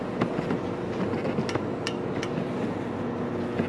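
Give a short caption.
A hose-fed steam iron worked over cloth on an ironing board: scattered sharp clicks and light knocks over a steady low hum.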